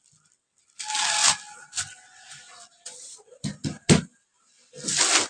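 Thin kite paper crinkling and rustling as it is unfolded and smoothed flat by hand, in two longer bursts. Near the middle comes a quick run of soft thumps as the hand pats the sheet down on the table.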